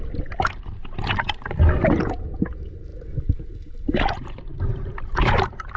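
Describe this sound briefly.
A Yamaha outboard motor running steadily at low revs.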